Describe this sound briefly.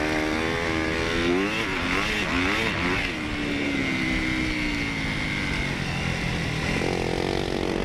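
Dirt bike engine heard from on the bike, revving up and falling back again and again as the rider accelerates, shifts and rolls off around a motocross track.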